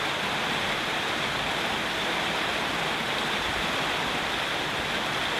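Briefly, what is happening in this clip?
Small woodland stream cascading over rocks in a little waterfall: a steady, loud rush of water.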